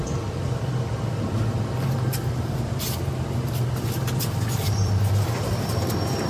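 SK Dry Ice 6000 low fog machine running, its blower pushing fog out through the hose: a steady low hum with a few short crackles.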